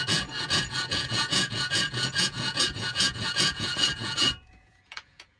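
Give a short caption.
Hand file scraping across a workpiece.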